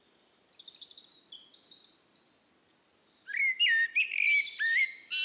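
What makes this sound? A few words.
bird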